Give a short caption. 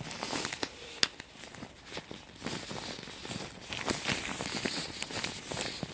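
Facial-threading thread twisted and snapped right at the microphone by gloved hands: quick irregular ticks and small snaps over a soft rustle and crinkle of the gloves.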